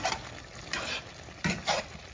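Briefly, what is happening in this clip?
A spoon scraping and knocking against a square nonstick pan in irregular strokes, stirring chicken, potatoes and carrots in a sauce that is boiling.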